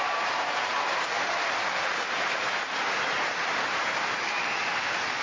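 Arena crowd applauding a tennis champion's trophy presentation, dense clapping that begins to die down near the end.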